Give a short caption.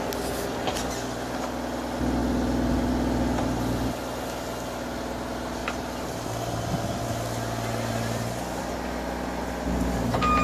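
Bobcat E35i mini excavator's diesel engine running under load while it digs and scrapes clay, its level swelling and easing as the work goes.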